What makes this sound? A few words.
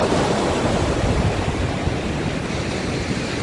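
ocean waves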